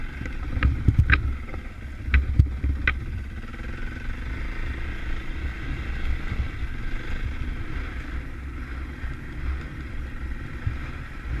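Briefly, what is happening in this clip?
KTM trail bike's engine running on the move, with wind buffeting the microphone throughout.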